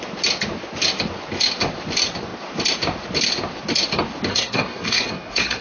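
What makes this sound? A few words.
ratchet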